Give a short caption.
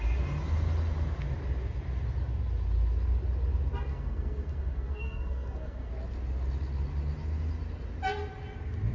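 City street traffic.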